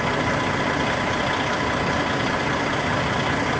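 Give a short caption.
City bus engine idling steadily: an even, unbroken low hum with a thin steady whine above it.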